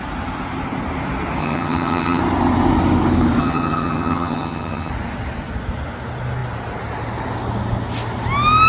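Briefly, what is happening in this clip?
Road traffic at an intersection.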